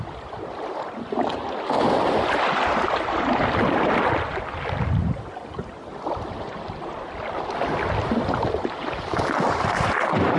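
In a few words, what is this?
sea waves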